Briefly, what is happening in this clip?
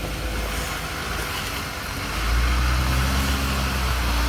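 Jeep Wrangler JL's engine running at low revs as it crawls over rock, its pitch rising and falling gently with the throttle.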